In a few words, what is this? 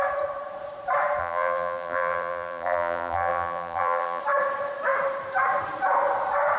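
dog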